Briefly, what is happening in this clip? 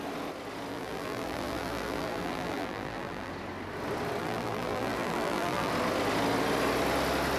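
Heavy tanker truck running, a steady engine and road rumble that swells as it passes, with a couple of sharp clicks shortly after.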